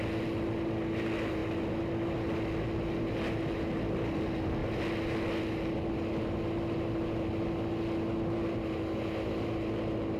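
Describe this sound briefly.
Motorboat under way at speed: a steady engine drone.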